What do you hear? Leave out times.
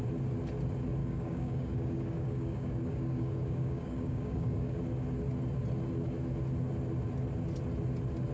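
The ATR 72-500's Pratt & Whitney Canada PW127 turboprop engines and propellers heard from inside the cabin, giving a steady, even drone with a deep hum while the aircraft taxis.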